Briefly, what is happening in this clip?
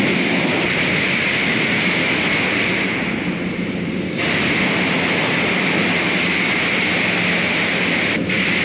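High-pressure car wash wand spraying water onto a car's body: a loud, steady hiss with a low pump hum underneath. The hiss dips briefly a few times.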